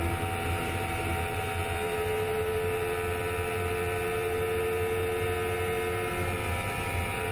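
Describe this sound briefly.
Honda CBR1000RR's inline-four engine running at a steady high pitch at about 230–245 km/h, under heavy wind rush.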